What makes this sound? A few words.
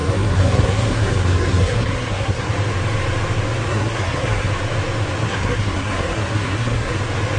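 boat engine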